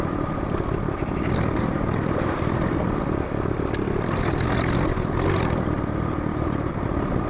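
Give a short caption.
A Trailmaster MB200 minibike's small single-cylinder engine running steadily as it is ridden, with frequent rattles and clatter from the bike on rough trail.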